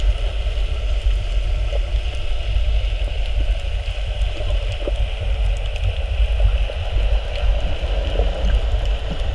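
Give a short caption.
Muffled underwater sound picked up by a camera in a waterproof housing: a steady low rumble and water wash.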